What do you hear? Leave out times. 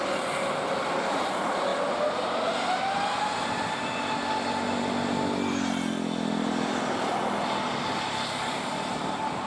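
Airbus A320neo jet engines at take-off thrust during the take-off roll.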